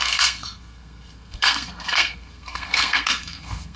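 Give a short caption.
Plastic parts of a Fisher-Price Imaginext Shark Bite Pirate Ship toy clicking and clattering as they are handled on a tile floor: scattered sharp clicks and short rattles with quiet gaps between them.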